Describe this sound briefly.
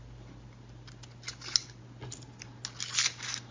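Small metallic clicks and scrapes of a soldering iron tip being swapped on its handle.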